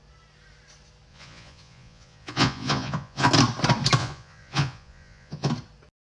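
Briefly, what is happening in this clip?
The stainless-steel lid of an electric pressure cooker being handled, fitted and twisted into place: a series of sharp metallic clunks and clicks in irregular clusters.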